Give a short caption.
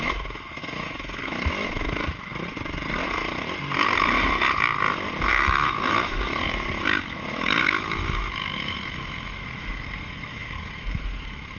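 Dirt bike engine heard from onboard, revving up and down through the gears, with wind on the microphone and scattered thuds and clatter from bumps and landings.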